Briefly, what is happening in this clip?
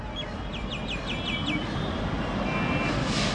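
WDM3A diesel locomotive pulling a train along a station platform.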